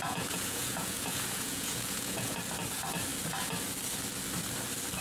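Diced onions sizzling in a stainless steel skillet with no oil, stirred with a spatula: a steady soft hiss with scattered scrapes and light taps of the spatula against the pan.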